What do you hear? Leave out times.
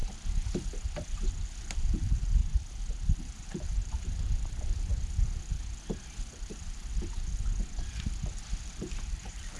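Wind rumbling on the microphone of a boat on open water, with small slaps of water against the hull scattered through it.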